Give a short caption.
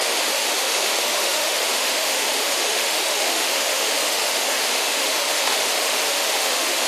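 Steady rush of flowing river water, an even hiss without change.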